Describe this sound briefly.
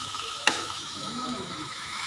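Stir-frying in a wok: oil palm mushrooms and midin fern sizzling steadily. A metal spatula scrapes and knocks against the wok now and then.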